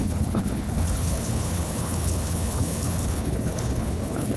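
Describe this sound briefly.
Chicken patty sizzling as it fries in oil in a non-stick pan, over a steady low hum.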